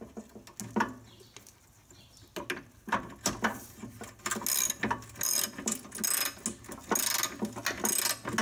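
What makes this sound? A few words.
ratchet wrench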